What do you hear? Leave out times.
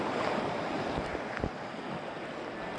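Whitewater river rapids rushing and splashing around an inflatable kayak, with a few dull knocks.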